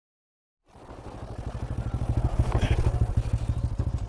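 Motorcycle engine running at low speed with a steady, even pulsing beat, cutting in about a second in after silence. There is a brief clatter near the three-second mark.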